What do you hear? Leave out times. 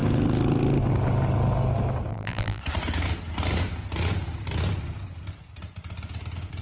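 Harley-Davidson Shovelhead V-twin motorcycle engine under way, heard from the rider's seat, pulling up through the gears with repeated rising runs of engine pitch.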